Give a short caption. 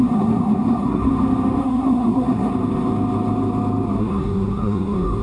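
A jet boat's 351 V8 inboard driving its jet pump, running hard at speed with a steady engine note over water noise.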